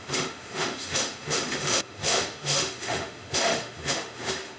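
Plastic filament spool turning on a 3D printer's spool holder that has no bearings, making a string of short rasping, farting noises, about two or three a second. It is the plastic rubbing as the spool rotates, the noise that the maker means to cure by fitting ball bearings.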